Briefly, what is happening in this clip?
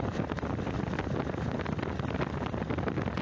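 Steady wind rush over the microphone on a moving motorcycle, with the motorcycle's engine running beneath it at cruising speed.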